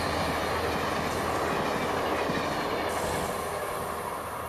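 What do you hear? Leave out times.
Amtrak Empire Service train hauled by two Genesis diesel locomotives passing.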